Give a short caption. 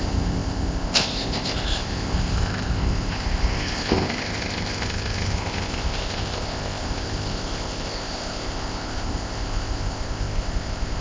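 Busy city street traffic: a steady rumble of passing buses and other vehicles.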